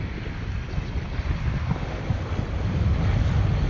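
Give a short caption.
Wind buffeting the camera microphone on a moving bicycle: a low rumble that rises and falls, with a fainter hiss above it.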